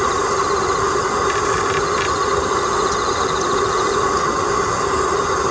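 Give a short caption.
Steady, unchanging background hum.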